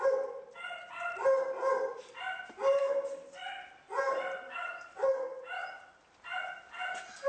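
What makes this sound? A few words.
dog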